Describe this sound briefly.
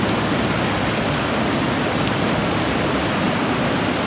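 Fast river rushing over rocks through rapids: a steady, unbroken rush of water.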